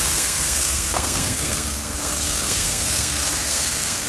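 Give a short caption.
Beef filet medallions and button mushrooms sizzling in butter in a hot sauté pan.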